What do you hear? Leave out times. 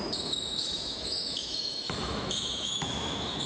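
Basketball game on a hardwood gym floor: the ball bouncing in a series of sharp knocks while sneakers squeak in high, shifting chirps.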